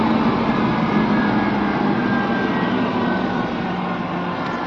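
Beaver 620 four-sided planer-moulder running, its cutter heads spinning with a steady rushing noise and a few steady whining tones, getting slowly a little quieter.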